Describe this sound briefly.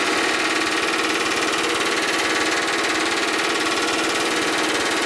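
Pneumatic rivet gun hammering a rivet into a steel plate: a rapid, continuous rattle of blows that runs steadily.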